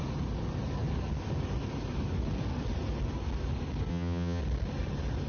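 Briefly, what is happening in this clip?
Yamaha 115 outboard motor running at speed and holding a steady pitch, mixed with the rush of wind and churning wake water.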